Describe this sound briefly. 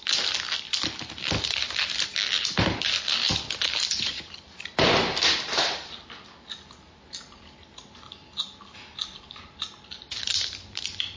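Clear plastic tubes and their plastic sleeves being handled: irregular runs of sharp plastic clicks, clacks and crinkling.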